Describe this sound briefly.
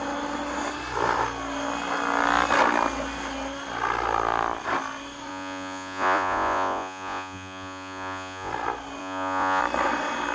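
Align T-Rex 700X electric RC helicopter in 3D aerobatic flight, its main rotor turning at a low 1700 rpm headspeed.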